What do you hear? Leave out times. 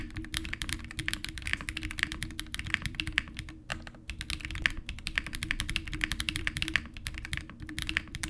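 Fast, continuous typing on a Zoom65 mechanical keyboard built with no internal foam, using lubed Durock POM linear switches and GMK doubleshot ABS keycaps. The keystrokes come as a dense stream of clicks, pausing briefly a few times.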